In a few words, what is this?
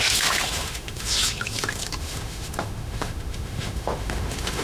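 water basin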